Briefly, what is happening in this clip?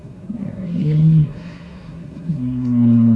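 A man humming two short, steady low notes.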